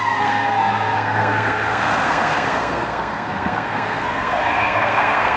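Fire engine siren trailing off as the engine drives away, its wail falling in pitch during the first second. A car then passes by with a swell of tyre and engine noise.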